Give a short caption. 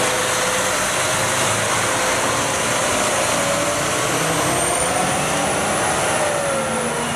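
Claas Xerion 5000 tractor's diesel engine running steadily as it drives along the road, pulling a trailed drum wood chipper, with a faint whine that slowly rises and falls in pitch.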